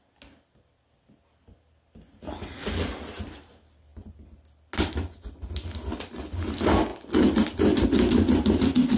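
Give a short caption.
Cardboard shipping box being cut and torn open: packing tape tearing, with cardboard flaps and plastic packing crinkling and knocking.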